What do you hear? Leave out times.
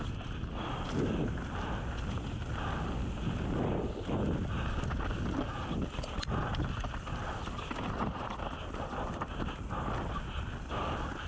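Wind rushing over the camera microphone as a mountain bike is ridden fast down a dirt trail, with a steady stream of irregular knocks and rattles from the tyres and bike over rough ground.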